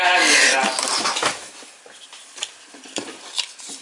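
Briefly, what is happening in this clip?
Small clicks and rustles of stiff paper and a plastic bottle cap being handled as a cardboard boat is pushed into slits in the cap.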